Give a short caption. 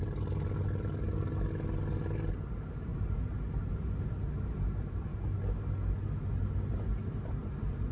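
A car's engine and road rumble.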